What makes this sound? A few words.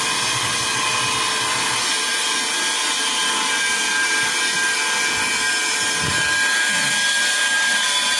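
power tool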